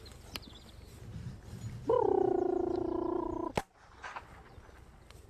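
A single sharp, loud shot about three and a half seconds in, as from a blank training pistol fired for a gundog retrieve. It is preceded by a steady held pitched sound of about a second and a half that the shot cuts off.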